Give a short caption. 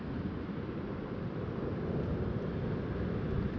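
Steady wind rumbling on the microphone, with a few faint clicks scattered through.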